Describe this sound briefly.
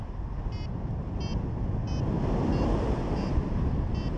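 Airflow buffeting the camera microphone in flight, a loud, steady rush.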